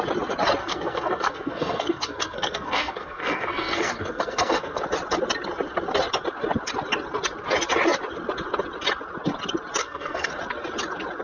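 Close-up chewing and lip-smacking while eating a soft steamed bun: many small wet clicks in an irregular run, over a steady background hiss.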